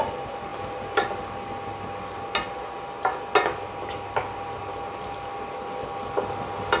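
A spoon knocking and scraping against a cooking pan as sauce is stirred, about eight irregular clinks, over a faint steady hum.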